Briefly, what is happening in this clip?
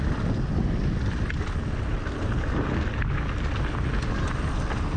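Wind buffeting the microphone of a camera mounted on a mountain bike's handlebars as it rides fast down a dirt trail, mixed with tyre noise and the rattle of the bike over the ground. Steady and loud, with scattered knocks.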